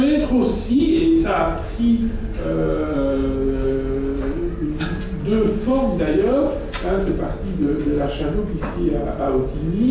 Centre, Ottignies-Louvain-la-Neuve, Belgique - A course of social matters
A course of social matters, in the big Agora auditoire.
Ottignies-Louvain-la-Neuve, Belgium, 11 March 2016, 15:20